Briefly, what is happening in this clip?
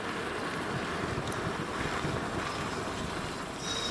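Loud, steady rush of wind and road noise on a microphone moving along with motorcycles on a road.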